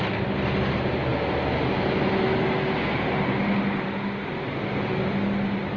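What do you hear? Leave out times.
Passenger coaches of a departing express train rolling past.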